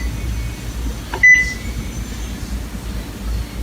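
Epson direct-to-garment printer's control panel giving two short, high single-tone beeps about a second and a half apart as its buttons are pressed while an ink-charge problem is being cleared.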